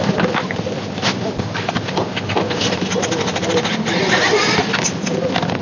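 Small clicks and taps of tools on a plastic speaker housing, the loudest two sharp knocks about two and two and a half seconds in. Near the end, a small cordless electric screwdriver whirs briefly as it backs out a screw.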